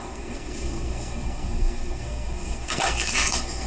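Oracle cards being handled: a click at the start, then a quick cluster of sharp card snaps and taps about three seconds in as the next card is drawn, over a faint steady hum.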